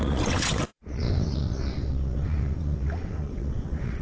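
Shallow tidal water sloshing and splashing under a steady low noise, with a sharp splash just before a brief dropout about half a second in.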